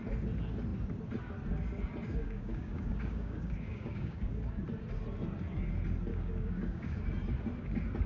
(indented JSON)
{
  "title": "Bundestag, Berlin, Deutschland - sound of demonstration",
  "date": "2018-12-01 15:50:00",
  "description": "Bundesplatz, near Bundestag, distand sounds of a demonstration about climate change and aginst brown coal, fossile fuel etc.\n(Sony PCM D50, Primo EM172)",
  "latitude": "52.52",
  "longitude": "13.37",
  "altitude": "35",
  "timezone": "GMT+1"
}